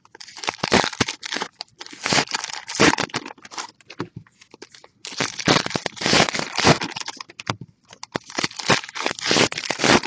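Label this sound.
card pack wrapper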